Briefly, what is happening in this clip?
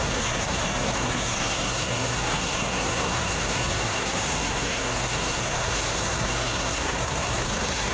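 Helicopter running on the ground, its turbine engine and rotor making a steady rushing noise with a thin, constant high-pitched whine.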